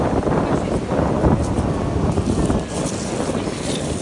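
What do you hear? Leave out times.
Small waves washing up on a sandy shore with wind on the microphone.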